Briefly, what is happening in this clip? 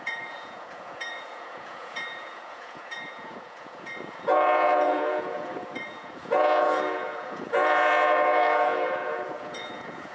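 CSX diesel freight locomotive's horn sounding three blasts.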